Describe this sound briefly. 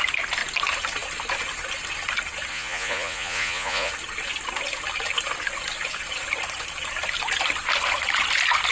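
Water sloshing and splashing in a plastic gold pan as it is swirled and dipped in shallow stream water, washing gravel out over the riffles.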